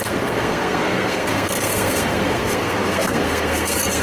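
Hand work on an engine's intake: a handful of sharp clicks and light metallic clinks, most of them in the last two seconds, as zip ties are cut and a rubber intake boot is worked loose.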